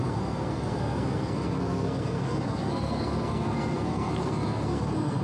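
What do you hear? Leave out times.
Steady drone of heavy diesel machinery with a low hum, from a container reach stacker working the yard.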